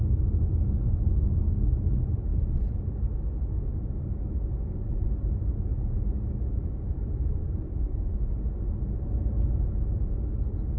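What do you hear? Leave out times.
A car driving on city streets.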